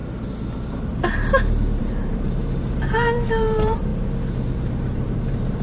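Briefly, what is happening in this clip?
Low steady rumble of a car creeping along an unpaved forest track, heard from inside the car.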